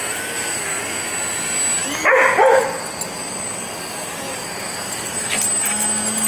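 A dog barks twice in quick succession about two seconds in, over the thin, steady whine of a small electric RC plane's brushless motor and propeller, its pitch wavering as the plane manoeuvres.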